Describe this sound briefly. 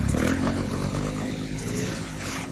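Motorcycle engines revving as riders pass, their pitch rising and falling, with a car going by.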